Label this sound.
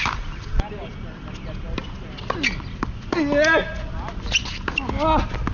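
tennis ball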